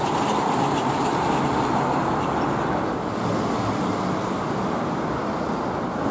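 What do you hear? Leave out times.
City road traffic.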